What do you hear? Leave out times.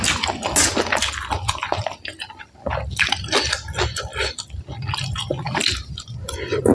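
A person chewing mouthfuls close to the microphone, with many crunching bites, while eating rice noodles in fish-innards curry with raw vegetables.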